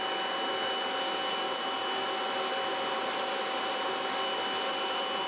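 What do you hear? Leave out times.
Vacuum cleaner running steadily with a high whine.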